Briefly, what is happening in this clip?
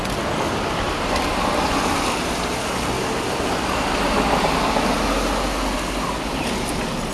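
A French Bulldog breathing noisily as it walks on a leash.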